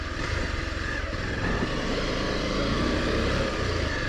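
Motorcycle engine running steadily at low speed while the bike is ridden over a rough, stony dirt track.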